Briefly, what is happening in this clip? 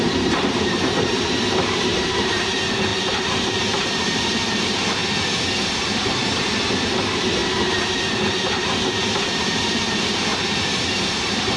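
Mariazellerbahn class 1099 electric locomotive pulling a narrow-gauge passenger train, running with a steady whine and hum over the wheel noise.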